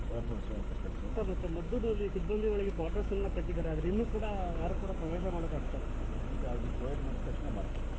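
A man speaking, over the steady low rumble of an idling car engine.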